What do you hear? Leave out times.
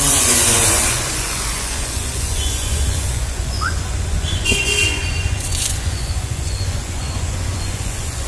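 Large multirotor drone on T-Motor Anti-Gravity 4006 motors in flight, a steady low propeller hum.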